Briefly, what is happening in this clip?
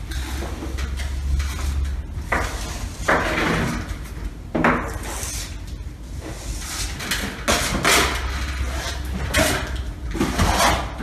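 Broad steel filling knife scraping and swishing across a plaster wall as it spreads and smooths a skim coat of filler, in repeated irregular strokes, a few of them louder.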